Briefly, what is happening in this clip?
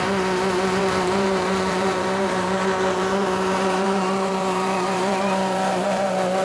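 Diesel pickup truck pulling a weight-transfer sled at full throttle.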